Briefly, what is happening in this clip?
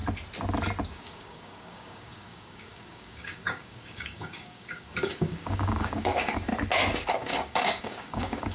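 Scattered clicks and knocks of plastic chemical bottles, a cap and a plastic measuring jug being handled on a countertop while photographic fixer is measured out, with quiet gaps between.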